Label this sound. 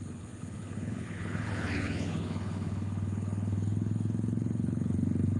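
engine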